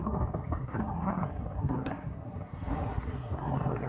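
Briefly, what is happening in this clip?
Wind rushing over the microphone of a moving motorcycle, with the bike's engine and tyres running underneath on the wet road; the loudness swells and dips unevenly.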